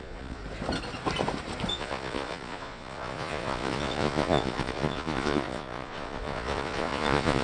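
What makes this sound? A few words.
off-road vehicle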